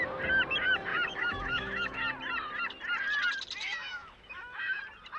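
A flock of birds calling, many short overlapping calls in quick succession, over a soft surf-like background.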